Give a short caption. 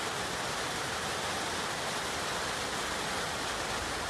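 Swollen river in flood rushing fast through a wooded valley: a steady roar of churning water.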